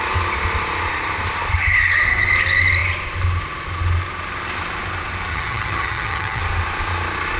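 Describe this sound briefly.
Go-kart running at speed, heard from on board: a steady motor drone.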